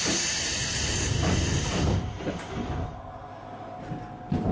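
Sudden hiss of compressed air from a JR 205 series electric train's pneumatic doors, fading after about two seconds. A faint steady tone follows, with a knock near the end.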